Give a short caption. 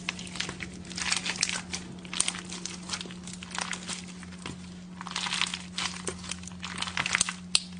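Slime being squeezed and kneaded by hand, some of it packed with small plastic charms, giving clusters of crinkly crackling and clicking pops with short lulls between. A steady low hum runs underneath.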